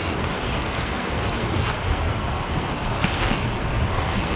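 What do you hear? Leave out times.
Shallow creek water running steadily over riffles, with wind buffeting the microphone. A few brief, sharp sounds stand out over the rush.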